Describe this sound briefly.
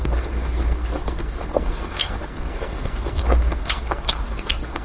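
Close-miked mouth sounds of a person biting into and chewing braised pork: moist bites and chewing noises coming at irregular intervals.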